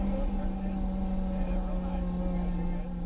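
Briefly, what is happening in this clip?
Acura RSX Type-S's K20 2.0-litre four-cylinder engine heard from inside the cabin under track driving. It holds steady.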